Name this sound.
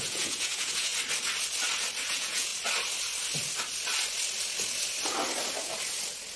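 plaster float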